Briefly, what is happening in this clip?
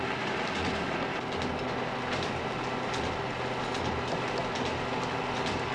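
Workshop polishing machinery (a Pliestbock, the wheeled stand that polishes scissor eyes with emery) running with a steady, even noise and a low hum. A few light metallic clicks sound over it.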